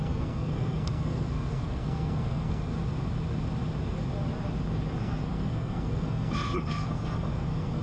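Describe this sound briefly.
Boeing 747 taxiing with its engines at idle, heard inside the passenger cabin as a steady roar with a low hum.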